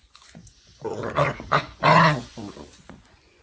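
Small dog growling in play as she chases her tail: two growls, about half a second in and again about one and a half seconds in.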